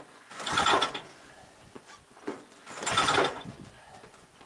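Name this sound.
snowmobile pull-starter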